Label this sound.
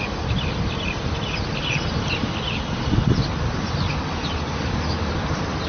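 birds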